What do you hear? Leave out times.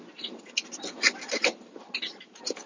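Paper rustling and scraping as a glued paper flower is pressed and rubbed down onto a paper tag with a cloth, with scattered light taps and clicks.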